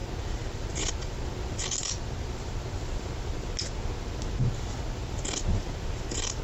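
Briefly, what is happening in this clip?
Scissors snipping through t-shirt fabric.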